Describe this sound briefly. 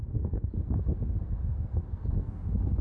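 Wind buffeting the phone's microphone in loud, irregular gusts.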